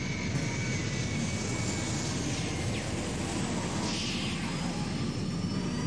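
Jet airliner in flight: a steady, loud rush of jet engine noise.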